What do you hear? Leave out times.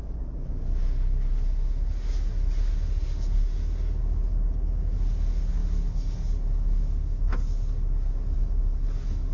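Car driving, heard from inside the cabin.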